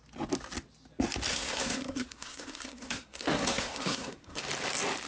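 Clear plastic bag crinkling and rustling as a bagged football jersey is handled and lifted out of its box, beginning about a second in with a sharp knock.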